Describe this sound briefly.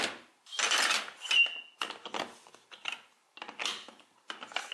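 Large plastic toy building bricks clattering as hands rummage through a pile of them, in a few long rattling spells, with many single sharp clicks between them as pieces are handled and snapped together.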